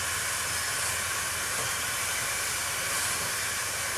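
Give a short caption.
Shay geared steam locomotive hissing steam while standing, with four short louder puffs spread through the first two-thirds.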